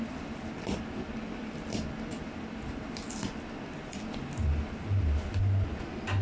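Paper masking tape being peeled off the edge of a painted board: faint, scattered clicks and crackles. From about two-thirds in, low muffled thumps of handling join in.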